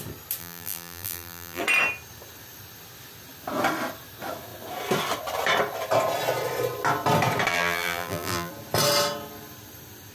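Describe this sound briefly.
Metal kitchenware clinking and clattering: a stainless steel pot and utensils knocked about on a gas stove's grate.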